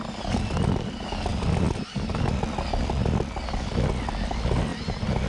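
Electric whisk mixer running at higher speed, its rod whisk churning damp groundbait mixed with earth in a plastic bucket to break up the clumps into an even mix. There is a brief break about one and a half seconds in.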